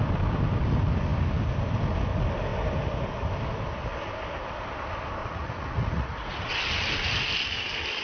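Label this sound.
longboard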